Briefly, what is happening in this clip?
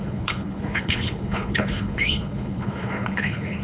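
Budgerigar chattering quietly: scattered short, high chirps and clicks.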